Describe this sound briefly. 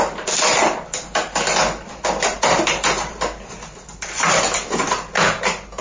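Clear plastic blister packaging crinkling and crackling as it is pried open by hand to free a small figure.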